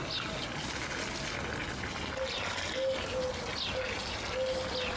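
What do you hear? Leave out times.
Water from a garden hose running and splashing onto soil in a flower bed, with birds chirping here and there.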